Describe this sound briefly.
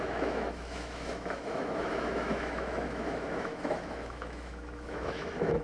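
Plastic bags and brown packing paper rustling and crinkling as parts are lifted out of a cardboard shipping box, with a few knocks from the box and parts, over a steady low hum.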